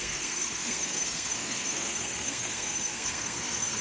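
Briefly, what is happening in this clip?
Steady tropical-forest ambience: an even hiss with a constant high-pitched insect drone above it.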